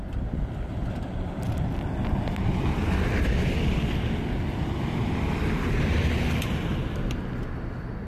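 Four-wheel-drive vehicles driving past on a dirt road: engine rumble and tyre noise on loose gravel, swelling as one vehicle passes about three seconds in and another about six seconds in, with a few sharp ticks.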